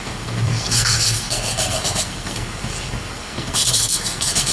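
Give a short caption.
Charcoal stick drawn across drawing paper in a series of short strokes, a faint, dry scratching hiss that comes and goes.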